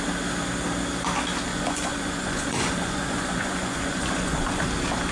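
Metal ladle clinking as stew is ladled from a stainless steel pot into a ceramic bowl: a few light knocks, with one sharp clink about two and a half seconds in. Underneath is a steady simmering hiss from the pot on the lit gas burner.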